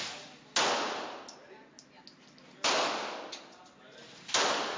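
Three 9mm Beretta pistol shots, about two seconds apart, each followed by a long echoing decay off the walls of an indoor range. A lighter bang comes right at the start, and faint clinks fall between the shots.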